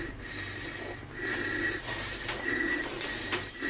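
Hissing and wheezing from an oven that swells and fades unevenly, over a steady high whine and low hum.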